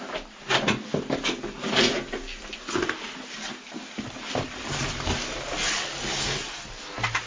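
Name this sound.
footsteps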